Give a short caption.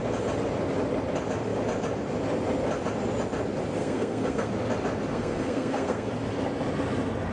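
A DE10 diesel locomotive hauling five 12-series passenger coaches crosses a steel truss railway bridge. Its engine runs while the wheels clatter over the rail joints and the steel bridge deck.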